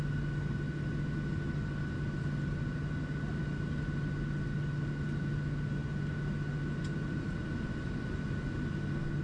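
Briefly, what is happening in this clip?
Boeing 737-700's CFM56-7B jet engines running at a steady setting, heard inside the passenger cabin: a constant low hum with a thin steady whine above it.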